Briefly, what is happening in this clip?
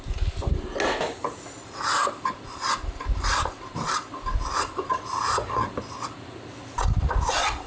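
Hand tools rasping and shaving the edge of a cherry wood disc.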